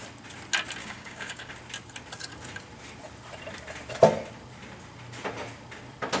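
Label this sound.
bolts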